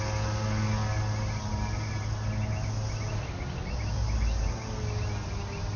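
Lawn mower engine running steadily with a constant hum.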